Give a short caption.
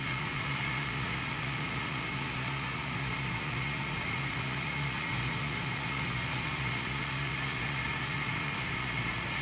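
ATV (quad bike) engine running steadily at cruising speed, heard from on board: an even, low drone that barely changes.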